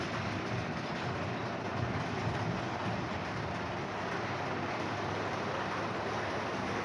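Big Thunder Mountain Railroad mine-train roller coaster running on its track, a steady loud rumble and rattle of the cars.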